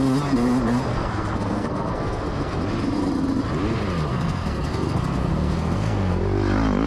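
Yamaha YZ125X 125 cc two-stroke dirt bike engine being ridden under throttle, its pitch dropping and climbing again twice as the rider rolls off and gets back on the gas.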